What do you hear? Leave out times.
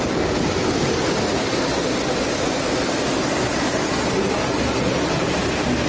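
Model trains running on a layout: a steady rumble of wheels and motors on the track.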